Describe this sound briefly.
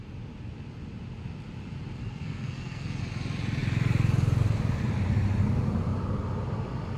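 Road traffic.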